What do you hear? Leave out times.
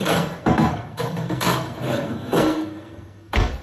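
Kitchen handling sounds: a run of clatters, knocks and scrapes.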